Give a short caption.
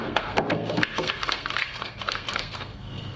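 Irregular knocks and clatter of tools and mower parts being handled and set down on a wooden bench, over a steady low hum.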